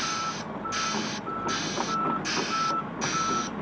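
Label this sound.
backup alarm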